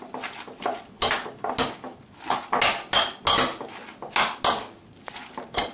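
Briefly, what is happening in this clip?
Spoon clinking and scraping against a glass bowl while a chopped seafood salad with salsa rosa is stirred: irregular clicks and scrapes.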